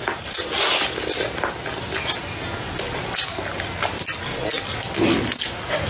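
Close-miked eating: chopsticks clicking and scraping against a ceramic bowl of rice, with chewing.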